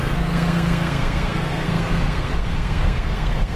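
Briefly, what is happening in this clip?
Road traffic and vehicle engines running at the roadside, with a low steady engine hum that comes and goes, under indistinct voices.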